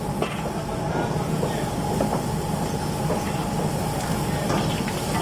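Thin sauce boiling hard in an iron wok: a steady bubbling hiss, with a few light taps of a steel ladle against the pan.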